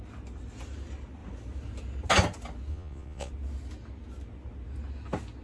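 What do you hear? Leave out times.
Kitchen cupboard doors and kitchenware being handled while someone rummages for a bowl: scattered clicks and knocks.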